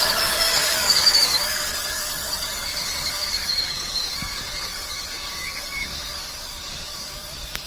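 Full-metal-upgraded MN99S 1/12-scale RC crawler's electric motor and drivetrain whining as it drives, a high, slightly wavering whine that slowly fades as the truck moves away.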